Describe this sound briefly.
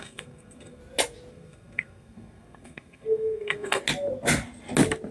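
Light clicks and clatter of makeup tubes and cases being handled and rummaged through in a fabric makeup bag: a couple of single clicks.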